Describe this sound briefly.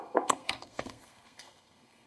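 Irregular bursts of crinkling and clicking from packaging being handled by hand, with quiet gaps between them.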